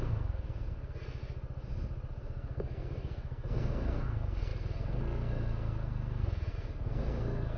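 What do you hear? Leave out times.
Honda ADV 160 scooter's single-cylinder engine running steadily while it is ridden off-road, with rattling and scraping from the bike over rough ground.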